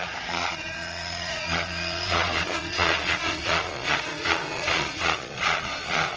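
Radio-controlled model helicopter in aerobatic flight: rotor blades and motor whine swell and fall in rapid pulses about twice a second as the rotor is loaded and unloaded.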